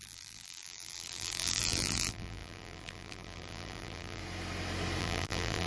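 Compressed air hissing out of a Porter-Cable DA250B finish nailer, which is leaking because its collar has broken. The hiss grows louder, then cuts off suddenly about two seconds in. A low steady hum follows.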